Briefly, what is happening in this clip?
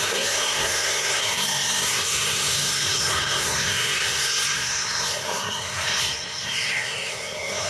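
Radio-controlled nitro helicopter (Gaui NX4 with a Gaui 37SZH glow engine and muffler) in hard 3D flight: the small engine and rotor head scream at high revs, the pitch sliding up and down over and over as the rotor is loaded and unloaded through the manoeuvres.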